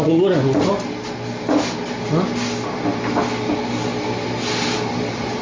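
A few scattered knocks of a kitchen knife cutting a green bell pepper on a wooden cutting board, after a short stretch of talk at the start.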